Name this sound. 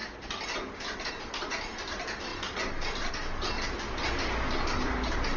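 plastic bag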